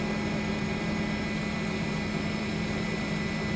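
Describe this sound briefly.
Steady drone of an aircraft engine, with a constant low hum and a high whine over an even noise.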